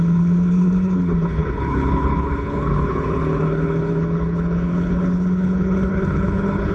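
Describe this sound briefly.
Engine of a Locost open-cockpit club race car heard from the cockpit at racing speed. Its pitch climbs under acceleration and falls back several times.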